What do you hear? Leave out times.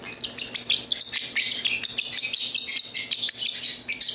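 Parrotlet chirping and chattering in rapid, high-pitched runs, louder in several long spells.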